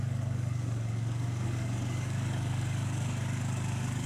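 Polaris Ranger UTV's engine running steadily at a low, even pitch.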